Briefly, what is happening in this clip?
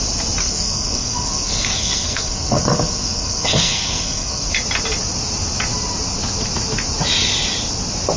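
A steady high-pitched insect chorus.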